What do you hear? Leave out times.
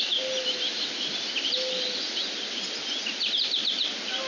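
Wild songbirds calling: many quick high chirps and short trills overlapping throughout, with a few lower whistled notes now and then.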